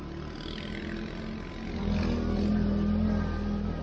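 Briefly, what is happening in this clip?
CF-Moto 450 ATV engine running under throttle, its revs rising in several surges and easing off in between.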